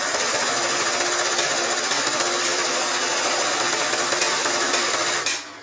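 Embroidery sewing machine running at speed, stitching steadily, then stopping abruptly near the end.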